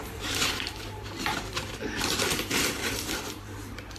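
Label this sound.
scissors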